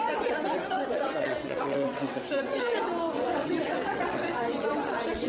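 Several people talking at once: overlapping chatter of a small gathering, with no single voice standing out.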